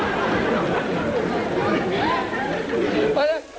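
Studio audience laughing together, a dense mass of many voices, with a man's hearty laughter among them.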